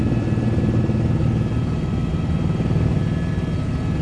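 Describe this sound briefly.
Helicopter in flight heard from inside the cabin.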